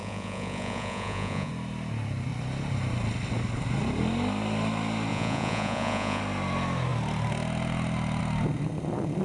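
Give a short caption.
Polaris ATV engine revving up and down as it churns through mud and water, its pitch rising and falling several times, with water splashing around it.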